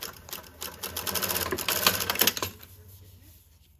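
Twin-needle industrial lockstitch sewing machine with a direct-drive motor stitching through thick folded denim: a fast, even run of needle strokes over a low motor hum. It is loudest in the middle and goes quieter after about three seconds.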